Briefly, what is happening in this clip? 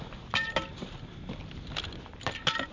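Running footsteps crunching through snow, with the shooter's carried gear rattling and jingling at each stride.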